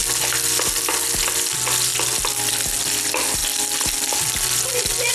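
Sausage frying in hot olive oil in a pan: a steady sizzle, thick with sharp pops and spits of fat, over a faint steady low hum.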